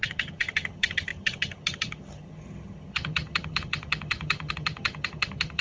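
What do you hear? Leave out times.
Typing on a GEONWORKS F1-8X V2 custom mechanical keyboard fitted with Sarokeys BCP switches, a 1.5 mm aluminium plate with plate foam, and GMK Apollo keycaps. It opens with two dense flurries of keystrokes.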